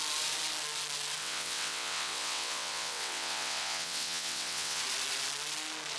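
Several demolition-derby car engines running and revving hard, their pitch rising and falling over a constant din.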